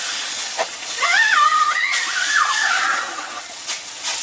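Garden hose spraying water with a steady hiss. About a second in, a child's high-pitched squeal rises over it and lasts around two seconds.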